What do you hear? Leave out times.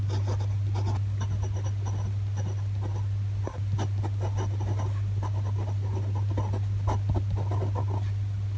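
Glass pen with a spiral-grooved glass nib scratching on paper in many short strokes as cursive words are written by hand, over a steady low hum.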